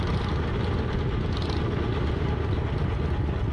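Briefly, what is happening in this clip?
Harley-Davidson Fat Boy's V-twin engine running steadily at low speed as the motorcycle rolls slowly.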